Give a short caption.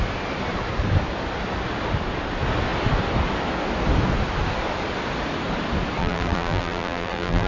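Surf washing onto the beach, mixed with wind buffeting the microphone in uneven gusts.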